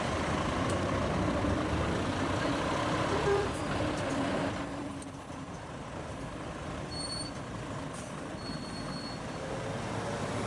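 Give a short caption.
Heavy trucks rolling past in a slow convoy: diesel engines running and tyres on the road.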